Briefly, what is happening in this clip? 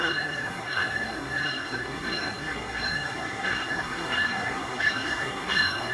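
Amtrak ACS-64 electric locomotive starting its train.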